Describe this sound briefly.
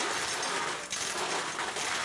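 Rapid metallic clicking and clattering of hand tools and fittings during work in a car's engine bay, coming in irregular busy bursts.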